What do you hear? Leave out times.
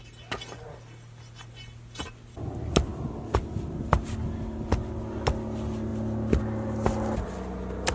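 A shovel and a steel digging bar chop into soil.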